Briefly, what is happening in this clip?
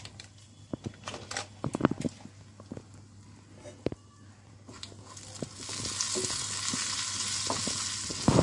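Spice tempering (chhok) of ghee, asafoetida, Kashmiri chilli powder and kasuri methi in a small kadai, stirred with a spatula: light taps and scrapes of the spatula in the pan.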